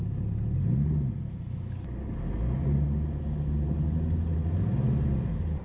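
Bass boat outboard motor running under throttle, its pitch rising about a second in, rising again and holding, then dropping back just before the end.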